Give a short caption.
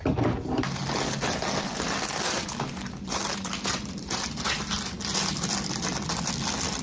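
Scissors snipping and fabric being handled while the blue covering on a door trim panel is trimmed, as scattered sharp snips and clicks.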